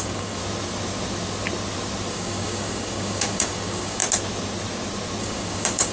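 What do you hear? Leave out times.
Scattered clicks of computer keys and a mouse, a few at a time and often in quick pairs, over a faint steady hum.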